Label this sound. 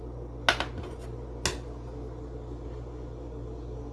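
tapping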